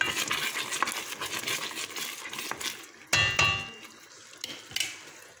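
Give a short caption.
A spoon stirring and scraping through thick creamy sauce in a stainless steel pot, with irregular clinks of metal against the pot. Later, cooked penne is tipped in from a metal mesh strainer, which knocks against the pot.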